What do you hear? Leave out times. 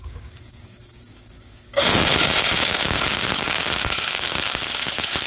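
Chopped onion dropped into hot oil in a stainless steel pot.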